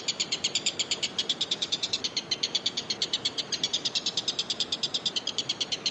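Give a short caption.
A high, rasping animal call made of rapid, evenly spaced pulses, kept up without a break at a steady rate.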